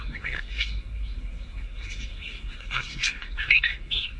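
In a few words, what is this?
songbirds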